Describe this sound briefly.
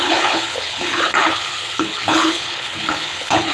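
Diced onions sizzling in hot oil with mustard seeds and cumin in a metal kadhai. A steel ladle stirs them, scraping and clicking against the pan in spells.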